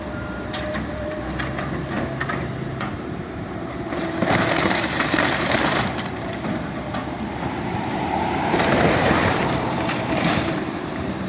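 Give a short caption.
Excavator demolition work: the machine's engine running steadily.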